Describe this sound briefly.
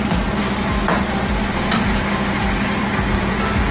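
Metal ladle clinking and scraping against a metal wok as softened tomatoes are crushed and stirred, over a steady frying sizzle.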